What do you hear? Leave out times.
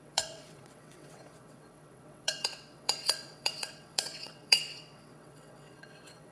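A spoon clinking against a bowl while eating: scattered single clinks.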